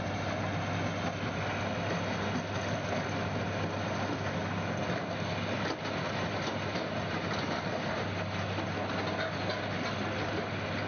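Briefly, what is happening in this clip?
Terex Finlay mobile crusher working concrete rubble, fed by a Caterpillar 330C excavator: a steady diesel drone under continuous grinding and clatter of broken concrete.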